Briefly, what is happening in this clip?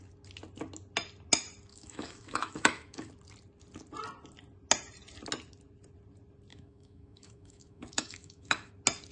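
Metal spoon clinking and scraping against a ceramic bowl while stirring chicken pieces in a thick marinade, in irregular sharp clinks.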